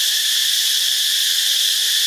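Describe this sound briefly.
Tropical insect chorus, a dense high-pitched drone that holds steady without pause.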